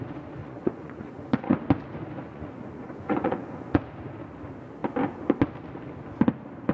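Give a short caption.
Aerial fireworks shells bursting: a run of sharp bangs at uneven intervals, often two to four in quick succession, with short gaps between clusters.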